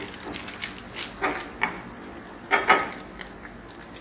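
Diced bacon sizzling and crackling in olive oil in a stainless steel frying pan while it is stirred with a wooden spoon. Two louder scrapes of the spoon against the pan come about a second and a half and two and a half seconds in.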